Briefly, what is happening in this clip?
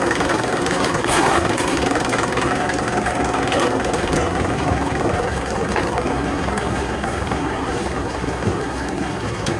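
Truck engine of a truck-mounted aerial work platform idling steadily.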